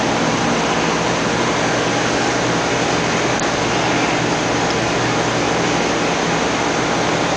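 Steady background hiss of room noise, with one faint short tick about halfway through.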